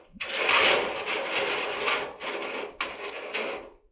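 Scraping and rattling as a coiled clothes-dryer heating-element wire is pressed by hand into its round sheet-metal heater pan. It comes as several stretches of rubbing with a few sharp clicks.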